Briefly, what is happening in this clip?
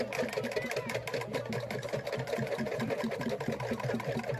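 Fast, unbroken percussion accompanying a traditional Tolai dance, with a steady drone of many voices beneath it.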